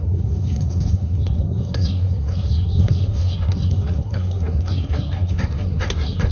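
Small birds chirping over a steady low rumble, with a few sharp clicks about six seconds in.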